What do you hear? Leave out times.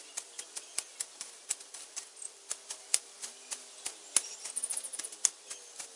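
A long blade swung by hand, chopping through tall grass and weeds.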